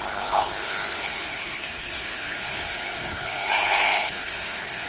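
Cordless electric horse clippers running with a steady high whine while cutting a pony's mane hair at the bridle path, a low-noise model; slightly louder for a moment about four seconds in.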